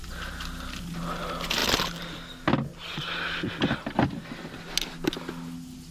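Small electric motor mounted on a kayak humming steadily, with a couple of short breaks. About one and a half seconds in there is a brief hiss, followed by a cluster of clicks and knocks of handling.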